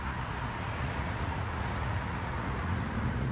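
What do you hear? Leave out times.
Road traffic going by.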